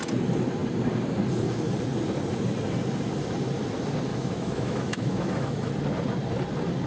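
Electric tram running along its track, a steady rumble of wheels and running gear on the rails, heard from the tram's open deck. Two sharp clicks come through, just after the start and about four and a half seconds in.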